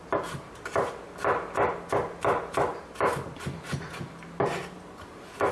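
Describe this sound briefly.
Chef's knife chopping fresh garlic cloves on a wooden cutting board.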